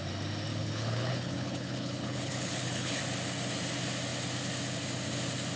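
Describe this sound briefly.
Case IH 1680 Axial-Flow combine and a grain-cart tractor running steadily side by side.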